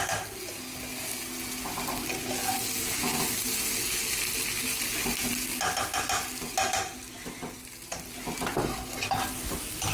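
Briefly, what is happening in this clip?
Sliced potatoes and onions sizzling as they fry in grease in a skillet.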